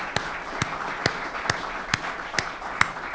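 A room of people applauding, with one person's louder claps close to the microphone, evenly spaced about twice a second throughout.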